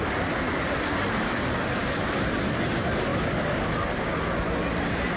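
Steady rushing noise of wind buffeting the microphone over the sound of sea surf.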